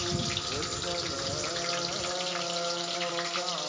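Whole spices sizzling and crackling in hot oil in a steel kadai: a steady hiss with fine, quick pops.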